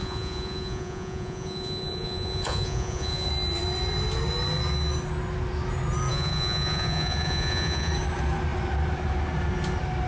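Hydrogen fuel-cell electric double-decker bus heard from the upper deck, pulling away: its electric drive whine rises in pitch over a steady hum and a low rumble that grows louder. A single sharp knock about two seconds in.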